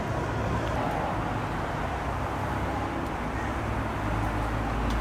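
Street traffic noise, with a low engine rumble from a vehicle building from about three and a half seconds in, and a few faint clicks.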